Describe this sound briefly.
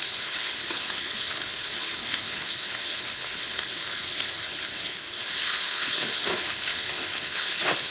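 Food sizzling in a miniature metal wok as a small wooden spatula stirs it, with light scraping and tapping of the spatula against the pan.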